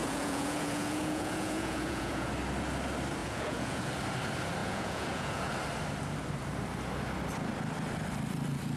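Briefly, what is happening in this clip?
Diesel engines of large buses running as they drive past close by, one after another, with road noise.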